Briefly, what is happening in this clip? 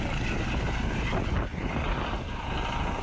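Medical evacuation helicopter lifting off and climbing overhead, its rotor running loud and steady, with the noise coming in uneven gusts.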